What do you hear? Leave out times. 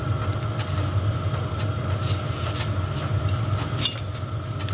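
Steady hum of a diesel space heater running, with faint regular clicking from it. Over it come two sharp clinks of small spanners and metal pump parts being handled on the bench.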